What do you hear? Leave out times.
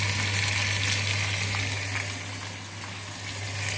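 Turkey drumsticks frying in hot oil in a pan, a steady sizzle as the meat browns.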